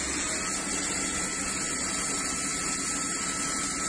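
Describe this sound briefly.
Fire hose spraying water onto a burning speedboat.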